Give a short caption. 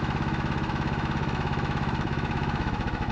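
Motor Sich walk-behind tractor engine running steadily.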